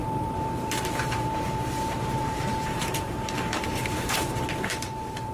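Sheets of paper being handled and shuffled on a table: several short rustles and taps, the loudest a little past halfway. A steady thin tone hums underneath.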